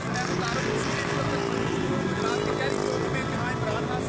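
Busy street traffic, with motorcycle and auto-rickshaw engines running steadily and a mix of voices in the background.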